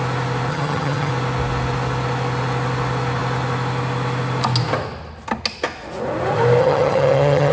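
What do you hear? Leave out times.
EMCO Emcomat 20D lathe's spindle drive starting after a few clicks and running with a steady hum and whine.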